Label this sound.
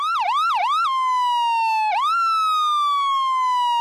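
siren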